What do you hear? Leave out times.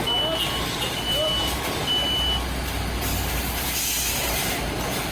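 Heavy MAN tractor unit pulling a loaded low-loader on a steep hairpin.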